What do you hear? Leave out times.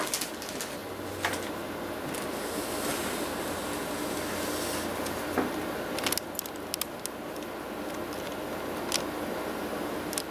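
Scattered light clicks and taps of plastic laptop display parts and an LCD panel being handled, over a steady room hum.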